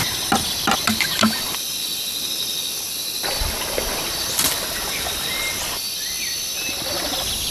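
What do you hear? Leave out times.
Machete chopping into bamboo stems.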